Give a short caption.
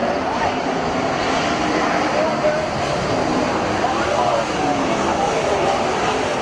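A pack of sprint cars racing on a dirt oval, their V8 engines revving up and down in many overlapping, gliding pitches without a break.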